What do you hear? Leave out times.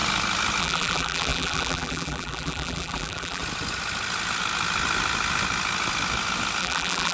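A 2009 Ford F350 Super Duty's 6.4L V8 diesel engine idling steadily.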